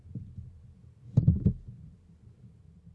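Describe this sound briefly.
Low rumbling and bumping on a handheld camera's microphone.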